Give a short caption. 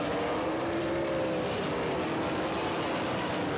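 A field of USAC Silver Crown race cars running laps on a dirt oval. Several engines rev at once, their pitch rising and falling as cars go by and lift for the corners.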